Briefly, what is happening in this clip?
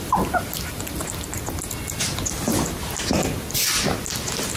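Kittens nosing, pawing and nibbling at a felt gift basket and shifting on the floor: faint scattered taps, scuffs and rustles, with a few louder ones now and then.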